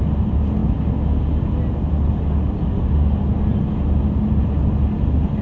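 Steady running noise of an electric train in motion: a low rumble with a constant low hum.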